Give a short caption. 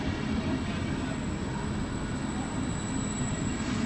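Double-deck regional passenger train running into a station platform, with rumbling wheel and running noise.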